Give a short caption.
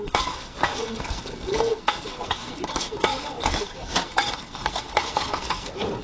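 Metal utensils stirring, scraping and clinking against pans and dishes in a busy food-stall kitchen, in irregular short knocks and clicks.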